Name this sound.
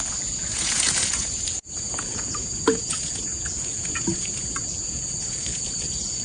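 pouring water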